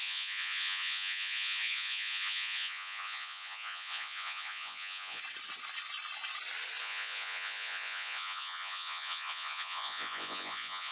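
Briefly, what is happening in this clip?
Water running down a split-bamboo channel and pouring into a pool, a steady high rushing that changes character at several cuts.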